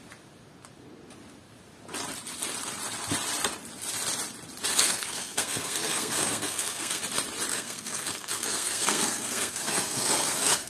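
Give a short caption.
Unboxing noises: a cardboard knife box handled and opened, with scattered taps, scrapes and rustles.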